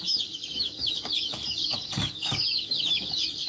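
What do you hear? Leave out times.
A flock of young chicks peeping nonstop, many short, high, falling peeps overlapping, with some scuffling in the hay now and then.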